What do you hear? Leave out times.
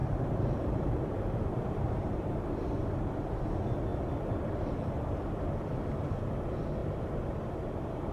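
Jet airliner engine rumble, slowly fading away.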